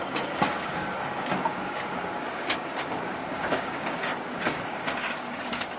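Train running along the track: a steady rumble with irregular sharp wheel clicks over the rails, and a thin high tone, like a light wheel squeal, near the start.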